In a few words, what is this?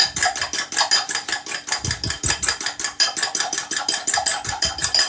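fork and bowl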